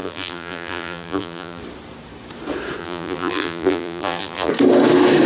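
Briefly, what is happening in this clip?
A few knocks and clicks as the wood and bit are handled.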